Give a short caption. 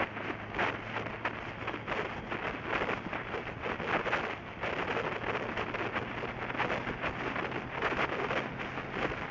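Motorcycle riding at road speed, with heavy gusty wind buffeting on the microphone over a steady low engine hum.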